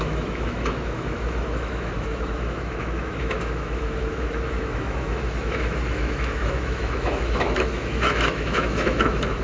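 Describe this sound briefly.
Caterpillar hydraulic excavators' diesel engines running steadily under load.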